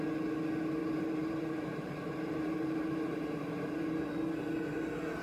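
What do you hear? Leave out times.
SuperFlow flow bench running at about 28 inches of water test pressure, its blower motors drawing air through a Holley 850 carburetor, stub stack and intake into a cylinder head: a loud, steady rush of air with a humming tone.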